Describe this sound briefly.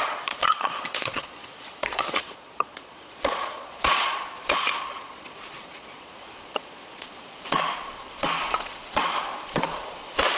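Wooden mallet striking the back of a hatchet, driving it through firewood to split off thin boards.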